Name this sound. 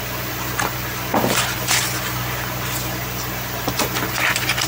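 book handling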